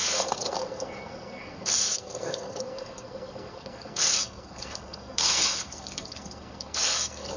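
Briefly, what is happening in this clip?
Garden hose spray nozzle squeezed in about seven short spurts, water hissing onto the engine to rinse off degreaser, using as little water as possible.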